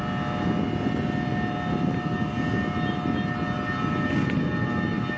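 Electric train running through the station, a steady whine of several held tones from its electric drive over the rumble of wheels on rail.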